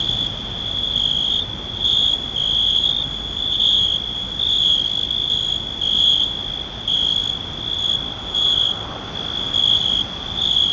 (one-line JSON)
{"title": "Orhei Vechi, Moldova - The Cricket Symphony at Old Orhei", "date": "2018-09-28 20:00:00", "description": "It was at the end of the summer and it started to get cold after the sunset. The recording was done with a Zoom H6 and 2 microphones: Zoom SSH-6 (Shotgun mic) that was hiding in the bushes with the crickets and Shure Sm58 (Omnidirectional mic) some meters away. This is a raw version of the recording. Thank you!", "latitude": "47.31", "longitude": "28.96", "altitude": "118", "timezone": "Europe/Chisinau"}